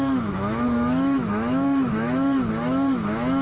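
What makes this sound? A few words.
snowmobile engine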